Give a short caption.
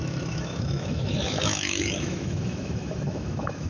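Honda CG 125's single-cylinder four-stroke engine running on the move, under a steady rush of road noise.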